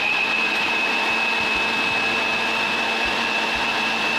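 Electric mixer grinder switched on and running at full speed, blending milk, ice and ice cream in its steel jar: a steady motor noise with a high whine.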